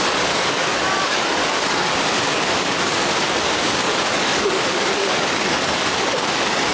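Shiraito Falls: many thin streams of water pouring down a wide rock face, making a steady, loud rush of falling water.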